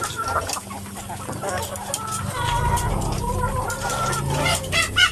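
Caged laying hens clucking, a scatter of short calls with a sharper cluster about four and a half seconds in.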